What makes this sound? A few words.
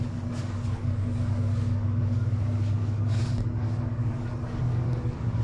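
air conditioner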